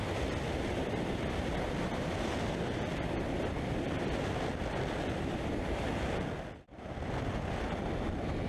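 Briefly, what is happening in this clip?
A KTM 790 Duke's parallel-twin engine running at high motorway speed under a loud, steady rush of wind on the microphone.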